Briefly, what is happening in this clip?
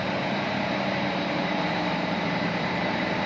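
Ship's engine-room machinery running: the main engine.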